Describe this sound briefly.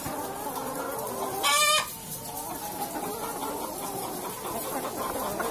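A flock of brown laying hens in battery cages clucking continuously. Three loud, short calls stand out.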